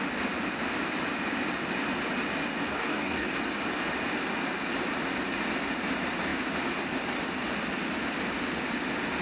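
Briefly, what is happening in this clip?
Freight train with a long string of hooded coil wagons behind an FS E656 electric locomotive rolling past at close range: a loud, steady, even noise of steel wheels on rails.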